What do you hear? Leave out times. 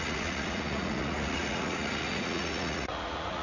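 An HST diesel power car draws its train slowly round a curve into the station, wheels clicking over rail joints under a low engine hum.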